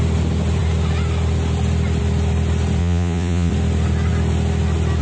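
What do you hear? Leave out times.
Small passenger ferry's engine running steadily under way, with water churning and rushing in the wake behind the boat.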